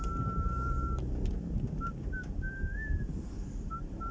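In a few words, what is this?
whistling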